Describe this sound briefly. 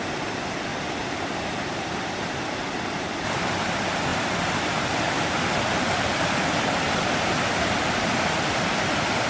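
Steady rush of falling water from the Kravica waterfall and its river cascades, an even roar with no single splashes.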